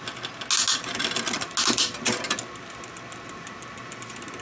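Bicycle drivetrain being shifted and pedalled by hand: two short bursts of clicking and clatter about a half and one and a half seconds in as the gears change, then a fast, even ticking of the freewheel and chain as the cranks turn.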